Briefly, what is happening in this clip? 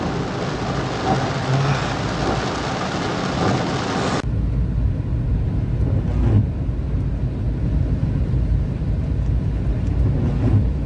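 Heavy rain drumming on a car's roof and windshield, heard from inside the moving car.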